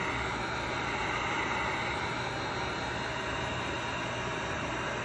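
Wagner heat gun running on a low setting, a steady rush of blown hot air, used to cure the white adhesive powder on a DTF transfer film.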